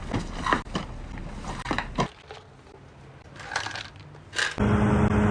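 Small clicks and rattles of pills and medicine packaging being handled. About four and a half seconds in, a loud steady mechanical hum starts.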